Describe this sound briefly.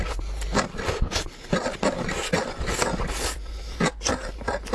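Wet slurping and chewing of saucy instant noodles, in a dense run of quick smacks and clicks, with a fork scraping across a baking tray as the noodles are pushed into the mouth.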